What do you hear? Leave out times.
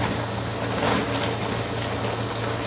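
Wooden spatula stirring chunks of chicken, potato and carrot in a steaming aluminium pot of simmering milk sauce.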